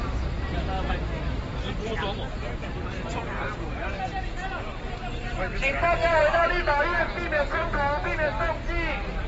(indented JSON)
{
  "title": "中正區幸福里, Taipei City - protest",
  "date": "2014-04-01 17:25:00",
  "description": "Underworld gang leaders led a group of people, In a rude language against the people involved in the student movement of students",
  "latitude": "25.04",
  "longitude": "121.52",
  "altitude": "11",
  "timezone": "Asia/Taipei"
}